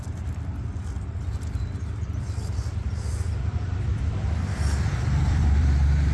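Radio-controlled scale crawler driving up a rock, its electric motor and drivetrain working under load. There is a steady low rumble that grows louder about five seconds in.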